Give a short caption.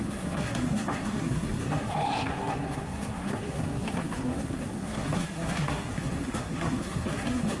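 Train running on the track.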